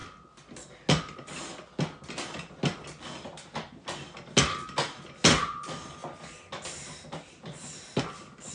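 Exercise equipment clanking through a set of leg reps: sharp metal knocks at uneven intervals of about a second, several followed by a brief ringing tone.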